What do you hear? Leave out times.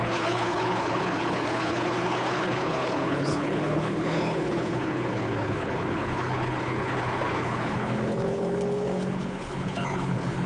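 Car engine and road noise heard from inside the cabin while driving through a road tunnel. The engine note rises and falls several times with the throttle.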